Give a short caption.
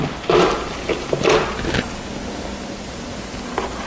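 LECA clay pebbles clattering and a pot knocking as a potted begonia is set into a self-watering pot.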